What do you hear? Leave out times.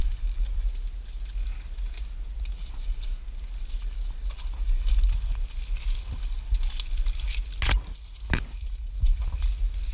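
Mangrove branches and twigs rustling, scraping and clicking as they are pushed aside by hand, over a steady low rumble of handling noise.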